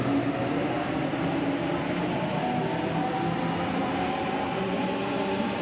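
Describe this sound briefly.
A passenger train moving at the station platform: a loud, steady running rumble with faint whining tones that drift slowly in pitch.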